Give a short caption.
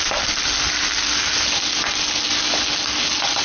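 Lake trout fillets frying in butter in a pan, a steady sizzle with scattered small pops and crackles.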